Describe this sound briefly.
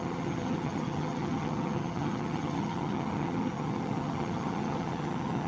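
Claas Lexion 650 combine harvester running at work while cutting barley: a steady engine and machinery drone with a constant whine held through it.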